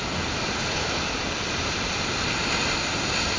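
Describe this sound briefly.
Sea waves breaking and washing over shore rocks.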